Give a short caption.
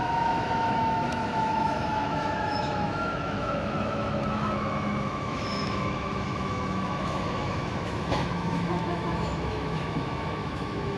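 Alstom Metropolis metro train heard from inside the carriage as it slows into a station: steady running rumble of the wheels on the rails with an electric motor whine that slowly falls in pitch.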